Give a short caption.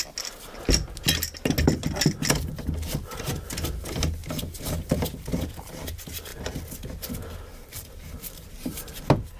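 Steel F-clamps being fitted and screwed tight on a laminated wooden frame.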